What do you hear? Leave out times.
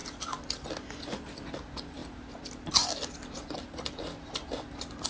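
Crisp crunching and chewing of sweet-and-sour pickled single-clove garlic, mixed with small wet crackles of its skin being peeled by hand.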